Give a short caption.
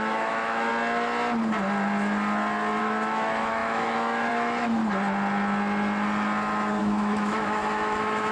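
Rally car's engine heard from inside the cockpit, run hard at high revs on a special stage.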